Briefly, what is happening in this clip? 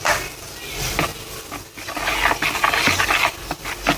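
Yeast being sifted through a plastic sieve over a bowl of batter.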